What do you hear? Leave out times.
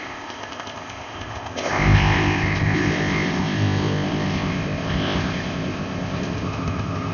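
A chainsaw revving up and down in several separate bursts as it cuts in the tree.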